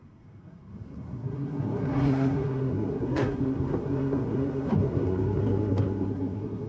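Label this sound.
car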